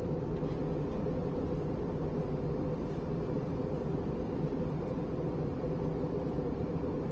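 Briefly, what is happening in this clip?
Steady cabin noise inside an Airbus A321-231 in flight on descent: a dense, unchanging low rumble of airflow and engines.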